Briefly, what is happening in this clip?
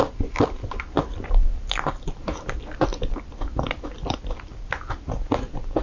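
Close-miked eating sounds: a person biting and chewing desserts, heard as a dense, irregular run of sharp clicks and mouth smacks.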